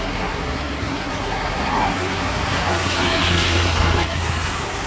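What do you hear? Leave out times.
Heavy diesel engines of loaded dump trucks running as they crawl along a dirt haul road.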